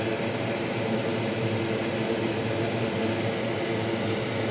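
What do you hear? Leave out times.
Steady background hiss with a faint hum, like a fan or air handling, holding at one level with no distinct events.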